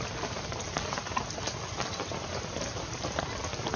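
Rain falling on wet ground and leaves: a steady hiss with many scattered drip ticks.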